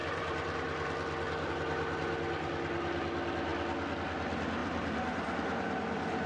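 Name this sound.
locomotive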